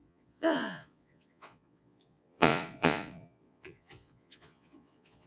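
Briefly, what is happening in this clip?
Close-up chewing of crunchy Funyuns onion-flavoured rings, with scattered small clicks.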